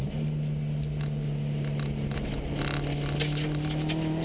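Subaru rally car's flat-four engine heard from inside the cabin: its revs jump up sharply about a third of a second in, a downshift as the car slows, then hold steady. Tyre and gravel noise runs underneath.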